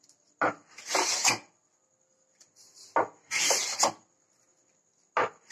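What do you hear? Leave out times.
Wooden Krenov-style smoothing plane taking shavings off a board.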